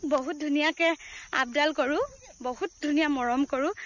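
A woman talking, close to the microphone, in continuous phrases. Behind her runs a steady high-pitched chirring of insects.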